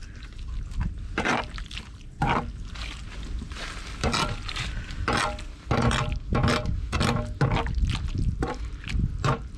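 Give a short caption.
A ladle stirring ramen noodles and rice through boiling broth in a cast-iron cauldron (gamasot): sloshing liquid with a dozen or so irregular knocks and clinks of the ladle against the pot.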